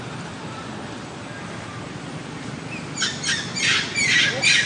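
A rapid series of harsh, squawking animal calls, about three a second, starting about three seconds in over quiet outdoor background noise.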